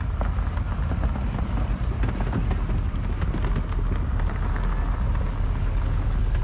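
A Jaguar XJS driving slowly past at close range, its engine running low and steady and growing gradually louder as it nears.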